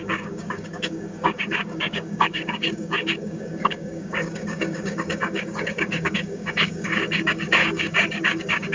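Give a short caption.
Cotton bud rubbing pencil graphite on paper in quick, short back-and-forth strokes, blending the shading.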